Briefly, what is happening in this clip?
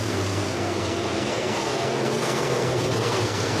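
Dirt-track modified race cars' V8 engines running around the oval, their pitch rising and falling in long sweeps as the cars accelerate, lift and pass by.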